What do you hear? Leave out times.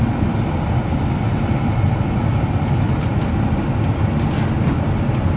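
Steady low rumble of a double-decker bus's engine and running gear, heard inside on the upper deck as the bus moves off from a traffic light, with a few faint light rattles.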